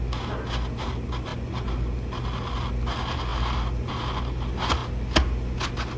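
Metal ring cutter being pressed and twisted through a thin Dutch waffle on a wooden board: irregular scraping and scratching, then a few sharp cracks about four and a half seconds in.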